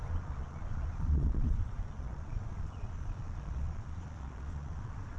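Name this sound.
ambient noise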